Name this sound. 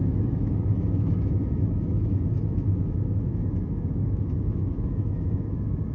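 jet engine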